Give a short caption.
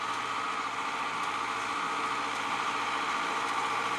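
Diesel engine of a Belarus MTZ-952 tractor running steadily as it pulls a potato planter, growing louder as it comes closer.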